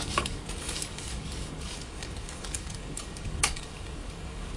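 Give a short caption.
A fruit roll-up wrapper being ripped in half.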